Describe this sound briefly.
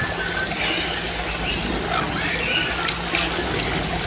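Water trickling from a small rock fountain into its stone basin, with many short high chirps scattered through it.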